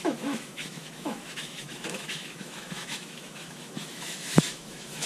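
Dog whimpering in short whines that bend up and down, mostly in the first second and a half, with light scraping of a knife on a cutting board. A single sharp knock about four and a half seconds in is the loudest sound.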